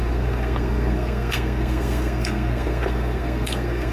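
Scattered light clicks of a metal fork against a black plastic compartment food container while eating, five or six in all, the loudest near the end, over a steady low hum.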